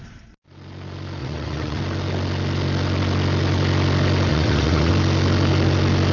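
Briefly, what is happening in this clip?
Boat engine running steadily under way: a constant low hum with the rush of water alongside the hull.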